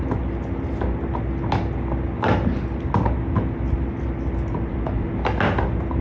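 A dog gnawing on a hard chew treat: scattered sharp crunching clicks at an uneven pace, the loudest about two and a half seconds in and about five and a half seconds in.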